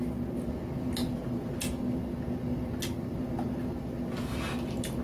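Fried chicken being pulled apart by hand in a foam takeout clamshell: a handful of sharp clicks and creaks, with a brief rustle about four seconds in, over a low steady hum.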